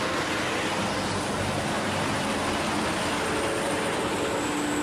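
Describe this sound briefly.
Heavily loaded diesel trucks running up a grade and passing close by, engines steady under load with tyre noise on the road.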